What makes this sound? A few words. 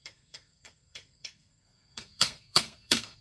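bamboo knocking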